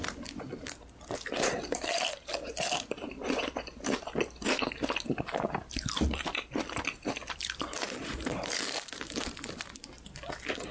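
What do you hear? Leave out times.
Close-miked eating: noodles slurped from a bowl of beef pho in a few loud bursts.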